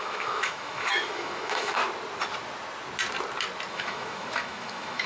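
Irregular light clicks and taps of small plastic parts being handled: a battery pack's lead plugged into its connector on a circuit board and parts fitted into a plastic motion-sensor housing.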